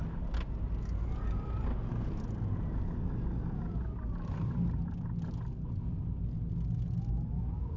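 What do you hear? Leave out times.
Rimac Nevera four-motor electric hypercar driven hard: the electric drive whine rises in pitch under acceleration and falls again, over and over, above a heavy steady rumble of tyre and road noise.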